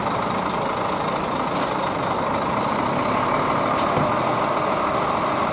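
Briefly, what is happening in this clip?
Large diesel bus engine idling steadily, an even noise with a few faint ticks.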